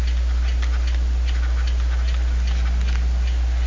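A steady low hum with faint, irregular light ticks over it: a stylus on a drawing tablet as a word is handwritten.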